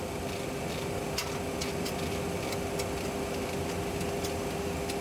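Steady rushing flight-deck noise from a Boeing 737 Classic simulator with a faint steady hum, and a few light clicks from the autopilot altitude selector knob as it is turned down to 10,000 feet.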